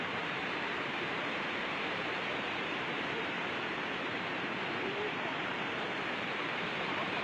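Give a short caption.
Mountain river rushing over rocks and small cascades: a steady, unbroken rush of water.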